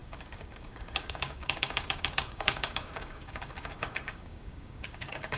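Computer keyboard typing, faint: quick runs of keystrokes from about one to three seconds in, a few more keys after that, and another quick run near the end.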